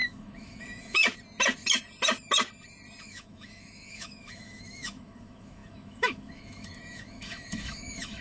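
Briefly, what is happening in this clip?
Peregrine falcon chicks begging while being fed, a stream of thin, high-pitched squeaky calls in bouts.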